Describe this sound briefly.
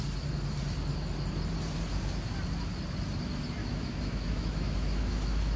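Outdoor ambience: a steady low rumble like a running engine, with a steady, high, faintly pulsing insect trill over it and a few faint high ticks.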